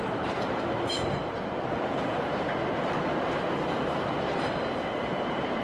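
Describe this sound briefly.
Electric train running on the tracks: a steady rumble of wheels and running gear.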